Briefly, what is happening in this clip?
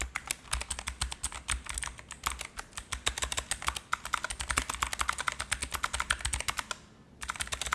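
Fast typing on an ASUS TUF Gaming K3 mechanical keyboard with clicky blue switches.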